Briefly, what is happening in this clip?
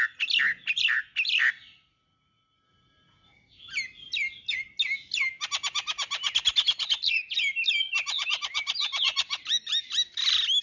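Male Javan myna singing: bouts of fast, harsh clicking rattles and chatter mixed with short whistled notes.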